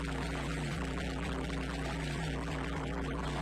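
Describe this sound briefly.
Competition DJ sound system of stacked speakers and amplifiers blasting a steady, very deep bass drone, with a pattern of short falling tones repeating over it.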